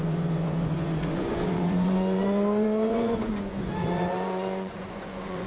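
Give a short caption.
Supercharged car engine running at 9.7 psi of boost, heard from inside the cabin while driving: the engine note repeatedly climbs under acceleration and falls when the throttle is lifted, with several sharp drops in pitch.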